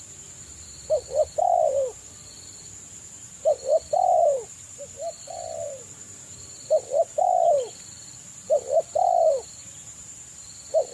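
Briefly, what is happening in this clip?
Spotted dove cooing.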